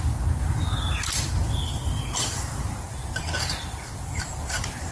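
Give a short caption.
Sectioned tent poles being assembled: a few sharp clicks and light knocks as the push-button nodes snap and the sections slot into place.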